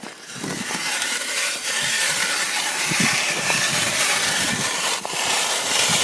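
Ice auger boring a hole through lake ice: a steady rasping noise of the cutting blades shaving ice, starting about half a second in and holding level.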